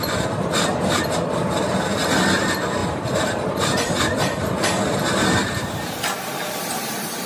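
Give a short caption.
Lathe cutting tool turning the rim of a large gear blank, a rough scraping rasp of metal being cut, dotted with irregular ticks.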